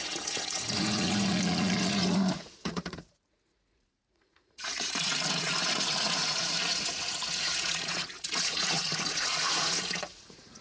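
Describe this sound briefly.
Water gushing from a drain pipe into a sump pit, splashing steadily as the pit fills.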